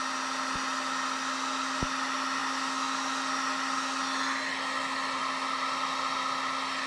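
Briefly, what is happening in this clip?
Handheld electric heat gun running steadily, its fan blowing hot air with a steady whir and low hum to shrink heat-shrink tubing over soldered wire splices.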